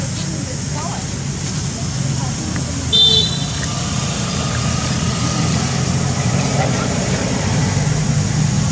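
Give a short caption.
Steady low rumble of motor traffic or an engine running nearby.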